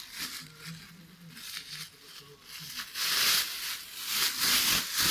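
A thin clear plastic bag crinkling and rustling as it is opened and handled, faint at first and louder and crackly from about halfway, with a few sharp crackles near the end.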